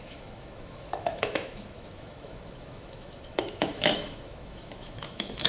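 Plastic blender jar and lid being handled and the lid pressed into place, giving a handful of light plastic clicks and knocks; the loudest come around four seconds in. The blender motor is not running.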